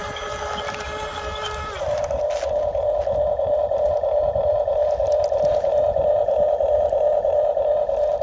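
Electric motors and gearboxes of a Huina 1550 RC excavator whining steadily. About two seconds in the pitch drops and a louder, steady buzz takes over.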